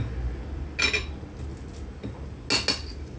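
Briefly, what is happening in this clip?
Dishes and utensils knocking and clinking on a kitchen counter: several separate knocks.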